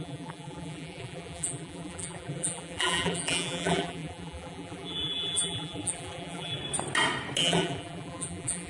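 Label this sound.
spoon on pot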